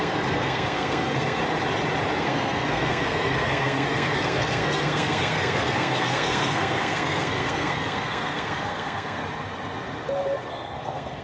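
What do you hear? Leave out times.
Express passenger train's coaches running past close by.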